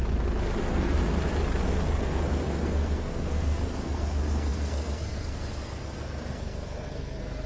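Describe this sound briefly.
Two helicopters approaching and flying overhead.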